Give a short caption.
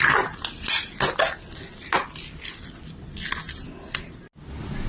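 A utensil stirring and mashing soft sweet potato in a glass bowl: wet squishing and scraping with irregular sharp clicks against the glass.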